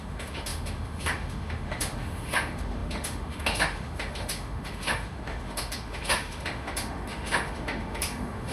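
Engine hoist being worked to raise a BMW M47 engine hung from a weighing scale, giving a run of short mechanical clicks at roughly two a second, some louder than others, over a low steady hum.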